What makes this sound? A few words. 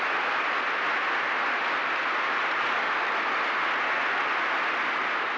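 applause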